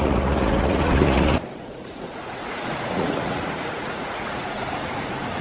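Steady rushing noise with a low hum that cuts off abruptly about one and a half seconds in, followed by a softer, even wash of small ripples lapping in clear shallow lagoon water, with some wind on the microphone.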